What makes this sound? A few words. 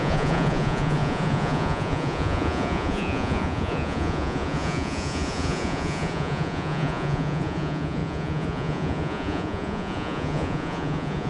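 mechanical hum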